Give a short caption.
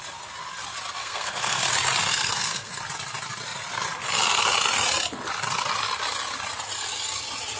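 Small battery-powered toy police car driving over a tiled floor: its little gear motor and plastic wheels rattle and scrape on the tiles. The noise swells louder and fades several times as the car moves nearer and farther.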